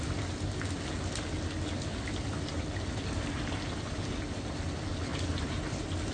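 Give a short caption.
Chicken pieces simmering in tomato sauce in a skillet, bubbling and crackling with many small pops over a steady hiss, as a silicone spatula stirs through them.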